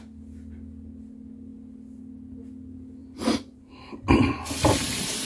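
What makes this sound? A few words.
water tap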